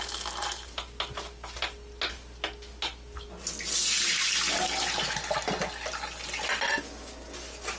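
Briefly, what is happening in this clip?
Rice vermicelli in a pot of hot water, with a run of sharp clicks of a utensil against the pot.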